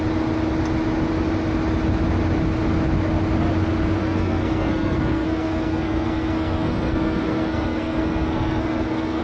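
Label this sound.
turboprop aircraft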